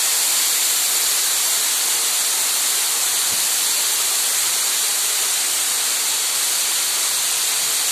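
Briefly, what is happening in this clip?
Waterfall cascading down a rock face into a plunge pool: a steady rushing hiss of falling water.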